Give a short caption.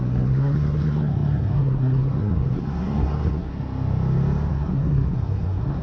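Can-Am Maverick X3's turbocharged three-cylinder engine heard from the cockpit while driving a dirt trail, its pitch rising and falling over and over as the throttle is worked.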